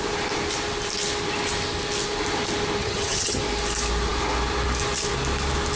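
Hands pressing and shaping ground beef kebab mixture around a metal chopstick: faint, irregular soft squishes and small clicks, over a steady faint hum.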